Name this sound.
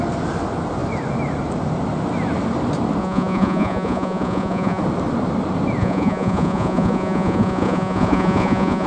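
traffic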